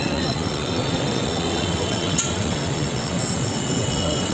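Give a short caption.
Steady rumbling, hissing noise, broken by a few sharp metallic clinks of a steel ladle against steel pots.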